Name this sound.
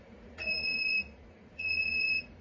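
heat press timer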